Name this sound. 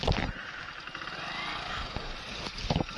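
motorcycle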